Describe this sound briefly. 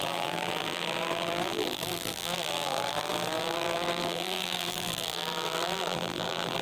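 Small racing underbone motorcycle engines at high revs, their pitch dipping and climbing again several times as the bikes slow for a corner and accelerate out of it.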